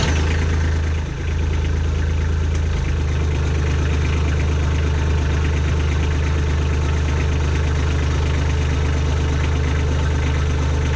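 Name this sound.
tractor engine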